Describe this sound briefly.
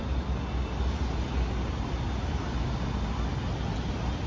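City street ambience: a steady low rumble of traffic.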